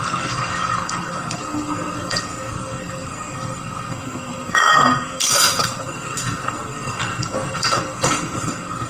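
Metal knocking against a stainless steel frying pan: two loud ringing clanks about four and a half seconds in, followed by a few lighter taps and a duller knock near the end.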